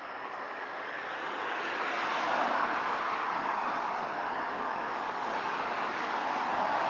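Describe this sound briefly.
Cars passing one after another on a rain-wet street, their tyres hissing on the wet road.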